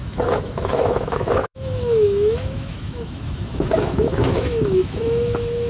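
Insects trilling steadily in a fast, even pulse. Over it come several low, smooth, wavering calls in the second half, and a few light knocks.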